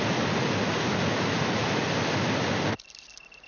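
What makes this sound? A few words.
river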